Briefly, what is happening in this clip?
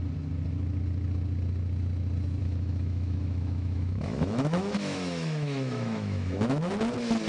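Peugeot 306 GTi-6's 2.0-litre four-cylinder engine heard at the tailpipe through a Scorpion rear silencer, racetube centre pipe and aftermarket cat.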